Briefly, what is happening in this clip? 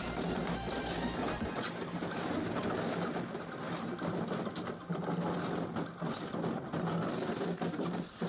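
Soft copper tubing being handled and shaped into square coil loops: irregular clicking, tapping and rubbing of the tube against itself and the plastic tabletop, over a steady low hum.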